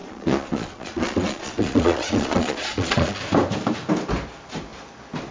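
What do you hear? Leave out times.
Footsteps going down wooden stairs.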